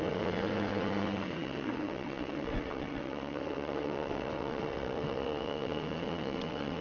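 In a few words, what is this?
scooter engine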